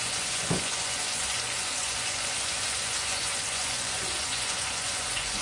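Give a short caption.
Marinated pork chops sizzling in a cast-iron skillet: a steady frying hiss with an occasional pop.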